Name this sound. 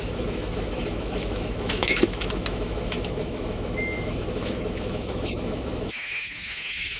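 spray can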